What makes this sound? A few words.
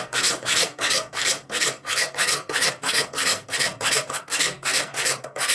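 file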